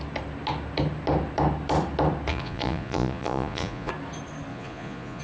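Metal pestle pounding dry fruits in a steel mortar (khalbatta): about a dozen sharp metallic strikes, roughly three a second, that stop a little past halfway.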